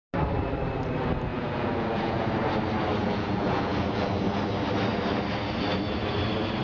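C-17 Globemaster III military jet transport flying low overhead, its four turbofan engines giving a loud, steady roar with a thin high whine. It starts abruptly about half a second in and cuts off suddenly just before the end.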